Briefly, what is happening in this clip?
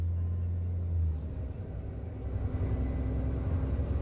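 Alexander Dennis Enviro 400 double-decker bus's engine and drivetrain running with a strong steady low drone.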